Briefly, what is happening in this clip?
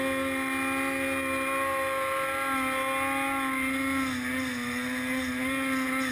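Turbocharged Polaris two-stroke snowmobile engine pulling a steep hill climb.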